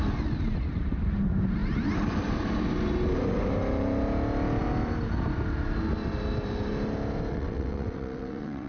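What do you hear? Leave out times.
Race car engine heard from the open cockpit at full throttle.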